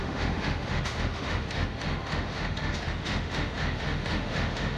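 Pro stock pulling semi's big diesel engine idling with a steady low drone, overlaid by an even mechanical clatter of about four to five beats a second.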